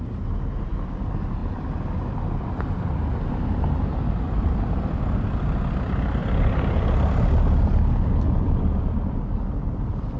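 A road vehicle passing by: its engine and tyre noise swells to a peak about two-thirds of the way through, then fades away.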